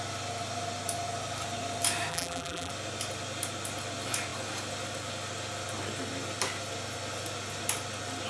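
Steady hum of an electric motor in the smithy, with a few light metallic clinks, spaced a couple of seconds apart, as the chain holding the steel bar is handled at the anvil.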